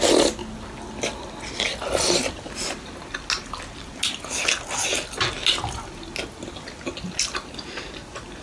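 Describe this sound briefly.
Spoons and forks clinking against ceramic plates and a soup bowl, with chewing as momo dumplings are eaten. The sharp clicks are scattered irregularly throughout.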